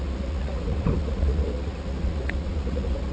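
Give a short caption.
Underwater ambience picked up by a submerged camera: a low steady rumble of water with a faint steady hum and a few scattered small clicks.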